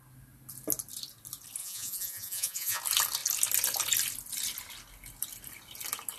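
Milk poured from a jug into a saucepan, a faint splashing pour that builds about two seconds in and tails off near the end.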